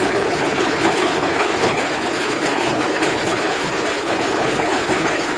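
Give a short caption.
Dhol drums beaten in a fast, dense, continuous rhythm, loud and unbroken, mixed with the din of a packed crowd.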